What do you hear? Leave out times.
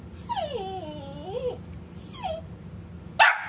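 A dog whining, a wavering pitch that falls and rises.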